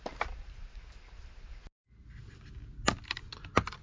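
Cardboard and paper packaging being handled, with a couple of light clicks; then, after a brief dropout, a quick series of sharp plastic clicks as the closed plastic trail camera case and its latches are handled.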